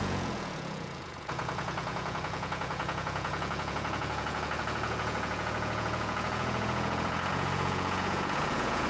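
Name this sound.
tractor engine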